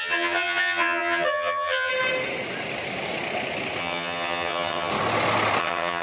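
A bus's multi-tone 'telolet' air horn plays a quick tune of several stepping notes for about two and a half seconds. Then the coach's diesel engine runs on steadily as it pulls away.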